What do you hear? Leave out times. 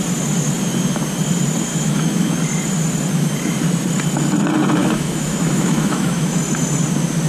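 Insects calling, a high chirp repeating in even pulses over a steady faint drone.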